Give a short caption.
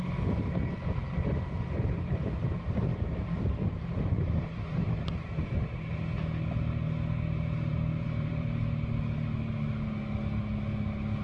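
Suzuki 40 hp outboard motor running steadily with the boat under way at speed, a constant engine hum over rushing water, with heavy wind buffeting on the microphone.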